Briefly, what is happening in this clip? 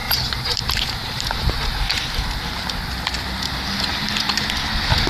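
Steady low rumble with scattered, irregular small clicks and crackles: handling and wind noise on a handheld camera microphone while moving along a concrete path.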